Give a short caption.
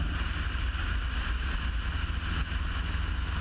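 Single-engine propeller light aircraft's engine and propeller running steadily in flight, with wind rushing over the wing-mounted microphone.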